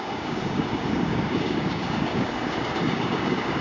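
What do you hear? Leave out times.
Korail Line 4 electric multiple unit running past on the track.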